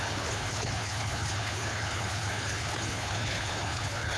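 Steady rush of floodwater running across a flooded desert wash, with rain falling on the water's surface.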